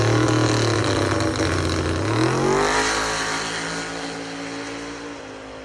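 Cadillac CTS-V's V8 at full throttle on a drag-strip pass, its note climbing as it pulls away, then fading into the distance over the last few seconds.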